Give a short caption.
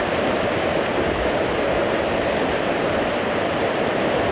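River rapids rushing: a steady, unbroken wash of water.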